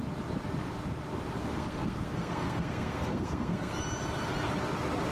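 Steady low rumble of outdoor background noise, with a short high tone at the very start and another faint high tone about four seconds in.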